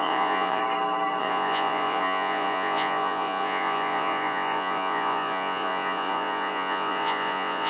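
A steady, dense droning hum of many held tones, with a few faint sharp clicks.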